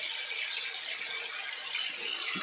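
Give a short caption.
Fish steaks deep-frying in hot oil in a wide iron kadai, a steady sizzle.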